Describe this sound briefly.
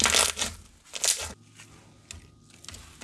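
Clear crunchy bead slime squeezed, folded and stretched in the hands, giving irregular bursts of crackling and popping from the beads.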